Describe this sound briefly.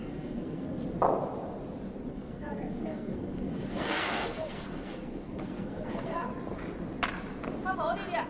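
Curling stone running down the pebbled ice with a steady low rumble, while the players' brooms sweep in front of it in stretches and the players call out in faint shouts. A few short sharp sounds break through.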